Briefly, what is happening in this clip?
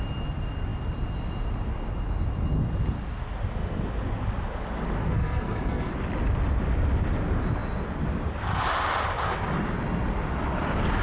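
Road traffic: a steady low rumble of passing vehicles.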